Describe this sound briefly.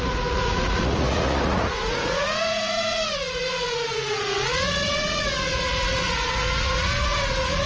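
FPV racing quadcopter's brushless motors and propellers whining as heard from the onboard camera.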